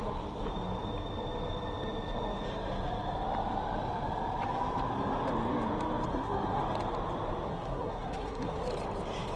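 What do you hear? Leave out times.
Coins going into a metro ticket vending machine, a few sharp clicks, over the steady hum of an underground station.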